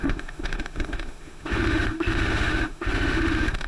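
Airsoft electric rifle firing three rapid full-auto bursts, a fast even mechanical rattle of the gearbox cycling, in the second half. Before them come scattered sharp clicks.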